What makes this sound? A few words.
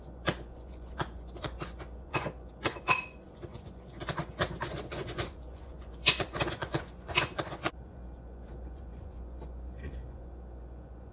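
spoon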